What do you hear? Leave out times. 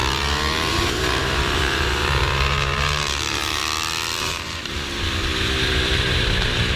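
Pit bike engine ridden hard, revving up and easing off over and over.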